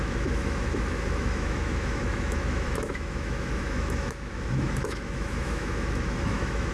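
A few sharp plastic clicks as a coolant hose quick-connect clip is worked loose and the hose pulled off its fitting, over a steady low hum and hiss.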